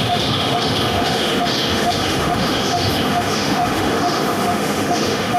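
Outdoor birdsong: short, high chirps that drop in pitch, repeated about two or three times a second, over a regular low note about twice a second and a steady background hiss.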